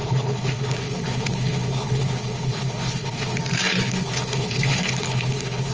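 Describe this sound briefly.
Dog licking and lapping spilled milk off a concrete floor: a run of small wet clicks and smacks.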